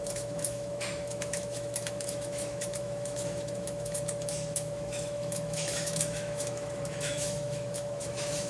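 Sparrows Triple Peak (Bogota-style) rake being worked in and out of an ACE 50mm padlock's keyway under tension, giving fast irregular metallic clicks and scrapes as it skips over the pin tumblers. A steady hum runs underneath.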